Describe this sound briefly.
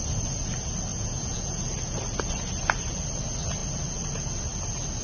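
Steady high-pitched chorus of insects, crickets.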